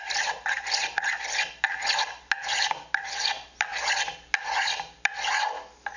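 Small thumb hand plane cutting a chamfer along the square edge of a thin wooden handle, in about ten quick repeated strokes, each starting with a sharp tick.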